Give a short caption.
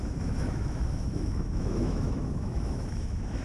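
Wind rushing over the microphone of a camera carried by a moving skier, mixed with skis hissing over groomed snow.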